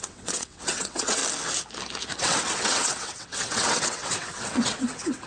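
Crinkling and rustling of crinkly plastic being handled, with many short sharp crackles. About four and a half seconds in come three short, low vocal sounds.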